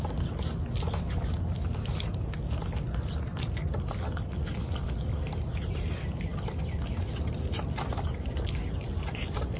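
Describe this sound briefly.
Several German Shepherd puppies crunching dry kibble from a metal tray: many small, irregular crunches and clicks of the pellets, over a steady low background rumble.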